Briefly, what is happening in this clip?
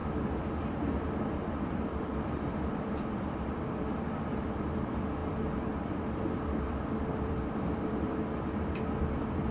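Yurikamome rubber-tyred automated guideway train running at a steady speed, heard from inside the car: an even rumble with a constant hum.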